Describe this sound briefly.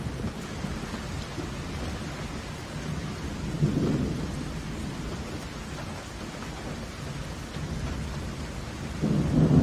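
Heavy thunderstorm: steady rain hissing throughout.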